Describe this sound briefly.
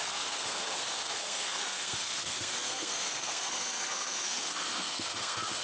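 Steady high hiss of outdoor ambience.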